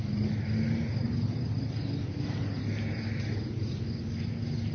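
Night insects trilling steadily in one high, even tone over a low background rumble, with faint muffled voices.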